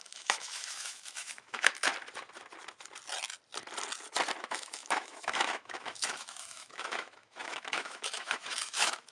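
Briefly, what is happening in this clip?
Thomas Minis 7-pack toy packaging being torn open by hand: irregular crinkling and tearing.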